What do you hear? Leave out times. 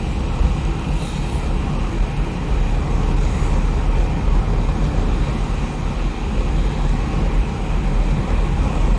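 Steady road and wind noise heard from a vehicle moving at highway speed, a continuous rumble heaviest in the low end.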